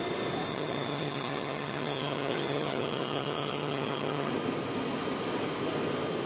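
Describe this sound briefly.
Thin electric whine of a scale RC excavator's hydraulic pump, shifting up and down in pitch as the boom and demolition jaws move, over the steady din of an exhibition hall.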